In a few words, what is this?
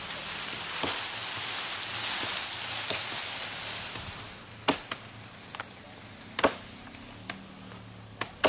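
chopping wood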